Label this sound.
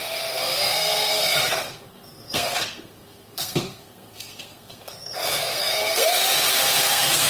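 drill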